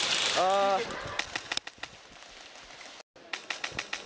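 A voice calls out over loud noise, then an airsoft electric rifle fires a few sharp shots. After a brief break it fires a quick string of about ten shots, roughly nine a second.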